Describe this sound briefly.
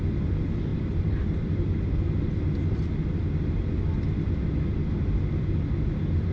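Steady low rumble of jet airliner cabin noise while the plane taxis, from the engines and the rolling landing gear.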